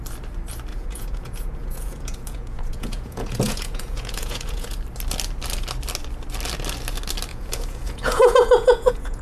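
Scissors snipping through a thin clear plastic toy bag, then the bag crinkling and rustling as it is pulled open and the plastic figure is taken out. Near the end comes a brief run of quick pitched pulses, the loudest sound here.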